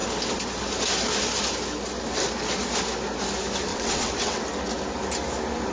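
Hen shuffling and settling in a nest of dry straw: faint, scattered rustles and light crackles of the straw. At the very start there is a short, steady hen note.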